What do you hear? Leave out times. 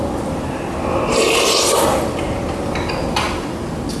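Someone eating soup close to the mic.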